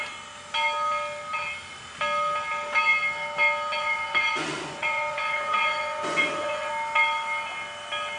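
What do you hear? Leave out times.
Two-foot-gauge steam train rolling slowly past with its freight cars. A set of steady high squealing tones cuts in and out throughout.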